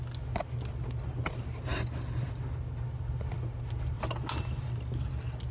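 A few light clicks and taps from handling, the sharpest a little after four seconds in, over a steady low hum.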